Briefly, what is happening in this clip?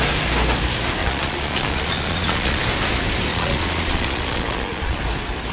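Steady drizzle over a low rumble of road traffic.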